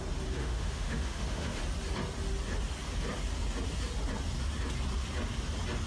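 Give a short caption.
Steam locomotive 46233 Duchess of Sutherland, an LMS Princess Coronation class Pacific, working at low speed.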